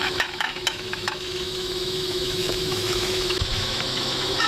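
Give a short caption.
Ski lift machinery running with a steady hum, amid scattered clicks and the scrape of skis on snow.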